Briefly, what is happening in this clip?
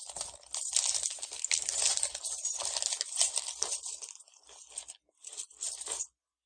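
Loud, scratchy rustling and scraping right at the microphone as a small combination luggage lock is handled and worked.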